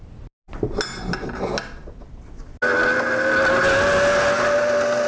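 Handheld WEN electric cutting tool cutting 4130 chromoly steel square tubing: its motor starts suddenly about three seconds in and runs steadily, with a whine whose pitch rises slightly. Before that come a few light metallic clinks.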